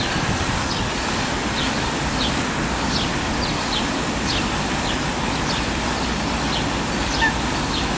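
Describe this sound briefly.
Eurasian coot chicks peeping.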